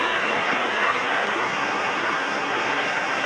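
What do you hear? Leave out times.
Whitewater rapids rushing: a steady, loud wash of churning river water.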